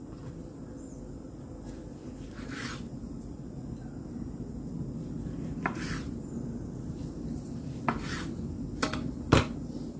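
Kitchen knife slicing through a kimbap roll on a bamboo cutting board: a few short, crisp strokes through the seaweed wrap, spaced a second or two apart from about three seconds in, with a sharper knock against the board near the end.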